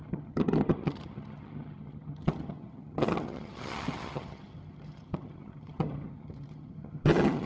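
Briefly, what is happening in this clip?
Fireworks going off at many points near and far.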